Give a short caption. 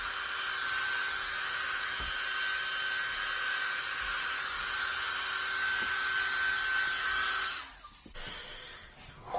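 Remington D3010 hair dryer running steadily on its cool setting, a rush of air with a steady high whine, blowing wet acrylic paint across a canvas.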